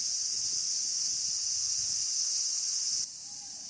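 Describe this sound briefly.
Cicadas buzzing in a steady, high-pitched chorus.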